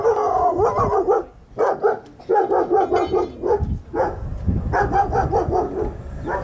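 A dog barking repeatedly in three quick bouts, with wind rumbling on the microphone.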